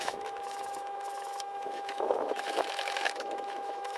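A partly inflated wing and its hand pump being handled: a few brief rustles and a sharp click about one and a half to three seconds in, over a steady high hum.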